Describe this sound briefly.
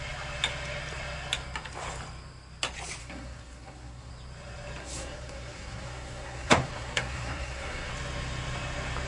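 Spoons clinking now and then against ceramic plates and bowls during a meal, over a steady low hum.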